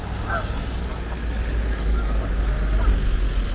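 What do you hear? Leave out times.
Geese honking in short, scattered calls.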